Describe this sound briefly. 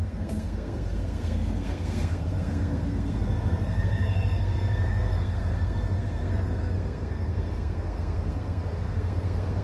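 Low, steady vehicle rumble.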